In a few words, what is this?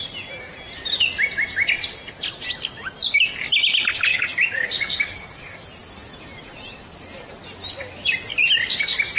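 bird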